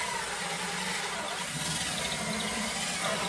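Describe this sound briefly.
Cordless drill spinning a hole saw into a wooden panel.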